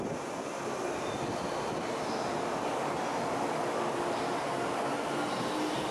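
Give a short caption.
JR 485 series electric train departing and accelerating past on the platform: loud, steady rolling noise with a whine slowly rising in pitch as it gathers speed.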